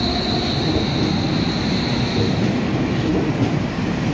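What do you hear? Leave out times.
Hamburg U-Bahn train running into the station.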